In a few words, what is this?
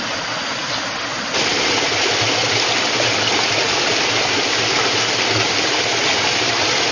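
stream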